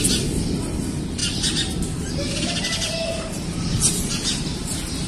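Puppies play-wrestling, one giving a short high whimper about two and a half seconds in, with a few brief scuffling clicks over a steady low rumble.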